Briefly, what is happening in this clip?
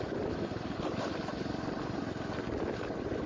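A small vehicle's engine running steadily on the move.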